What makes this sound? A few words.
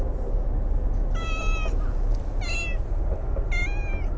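cat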